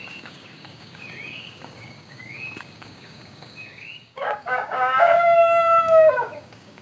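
A rooster crows once, about four and a half seconds in: a stuttering start, then a long held note that drops away at the end, the loudest sound here. Before it, a small bird repeats a short rising call about once a second over a steady high insect drone.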